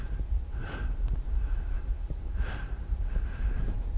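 A man breathing while straining through a reverse planche lean hold: two breaths about two seconds apart, over a steady low hum.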